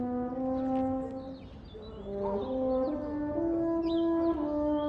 Cottastraße, Berlin, Germany - Horn concert for the residential home; player in the garden, residents on their balconies.
Horn concert for those living in this residential home and their carers. The weather was beautiful. The player played from the front garden and the residents came onto their balconies to listen. I guess this would have happened inside but for the Covid-19 restrictions. But it meant those passing in the street could appreciate it too.